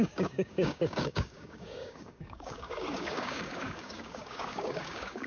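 Kayak paddling: paddle blades dipping and water washing steadily along the hull as the boat moves across the lake, after a short run of knocks and shuffling at the start.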